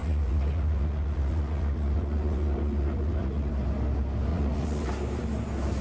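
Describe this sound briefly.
City bus in motion, heard from inside the passenger cabin: a steady, loud low rumble of engine and road noise, with a faint steady hum above it.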